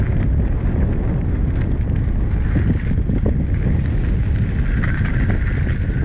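Mountain bike riding a dirt singletrack: a steady low rumble of wind buffeting the action camera's microphone and the 29er's tyres rolling over the trail, with small knocks and rattles from the bike.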